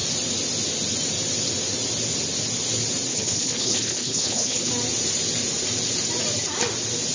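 Sliced meat sizzling on an electric grill plate: a steady hiss over a low hum, with a single sharp click near the end.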